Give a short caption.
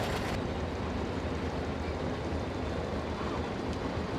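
Old tractor and lorry engines running as the vehicles drive past one after another.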